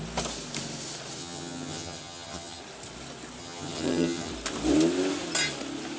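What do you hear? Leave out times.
Suzuki SJ413's four-cylinder engine heard from inside the cab, pulling in low gear through mud and water, its revs rising and falling with the terrain.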